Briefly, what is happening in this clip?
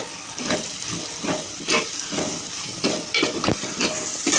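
A spoon stirring and scraping dried mutton pieces in a clay cooking pot.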